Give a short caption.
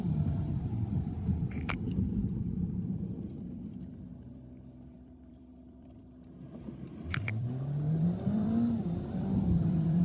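Car driven at night, heard from inside the cabin.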